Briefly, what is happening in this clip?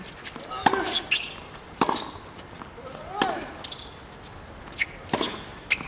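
Tennis rally on a hard court.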